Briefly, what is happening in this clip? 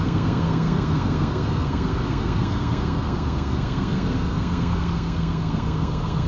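Carbureted 357-cubic-inch Gen II LT1 small-block Chevy V8 running.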